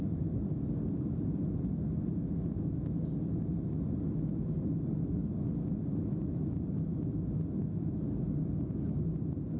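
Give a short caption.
Aeroplane cabin noise in flight: the steady, low roar of the engines and the air rushing past, unchanging throughout.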